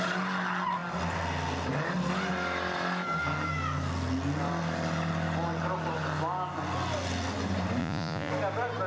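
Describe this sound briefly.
Banger race cars' engines revving hard, their pitch rising and falling, with tyres skidding on the track.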